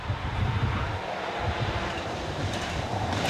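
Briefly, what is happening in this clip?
Mitsubishi Lancer Evolution rally car approaching on a gravel stage.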